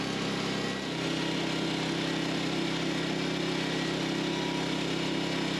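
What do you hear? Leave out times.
Woodland Mills HM130MAX band sawmill running steadily: its gasoline engine under load while the band blade cuts lengthwise through a softwood cant.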